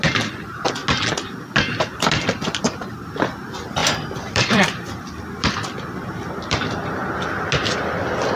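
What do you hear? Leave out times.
Basketball bouncing on a paved driveway: sharp, irregularly spaced bounces as it is dribbled and played.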